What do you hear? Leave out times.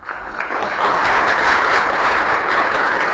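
Large audience applauding.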